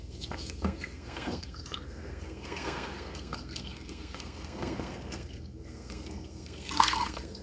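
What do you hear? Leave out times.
Liquid sealer sloshing and dripping faintly as a black tray is dipped into a plastic tub of sealer and lifted back out.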